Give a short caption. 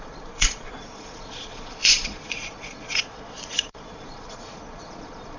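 Metal clicks from a rusty IMCO Streamline 6800 lighter as it is handled and taken apart.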